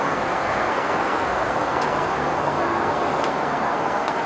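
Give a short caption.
Steady outdoor background of traffic and parked-lot noise, an even hum with a few faint ticks.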